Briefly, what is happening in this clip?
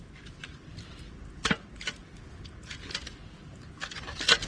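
Irregular light clicks and clinks of small hard objects being handled, with a few sharper knocks.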